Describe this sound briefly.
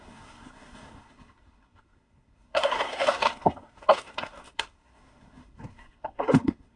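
Bullets clattering and rustling in paper towels, handled and tipped about, with knocks against the table.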